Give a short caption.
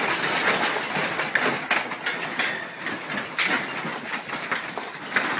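A room shaking in an earthquake.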